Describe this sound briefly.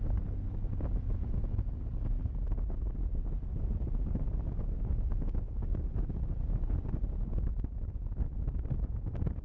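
Wind buffeting the microphone of a motorcycle riding at highway speed: a steady, heavy low rumble of rushing air that covers the bike's engine.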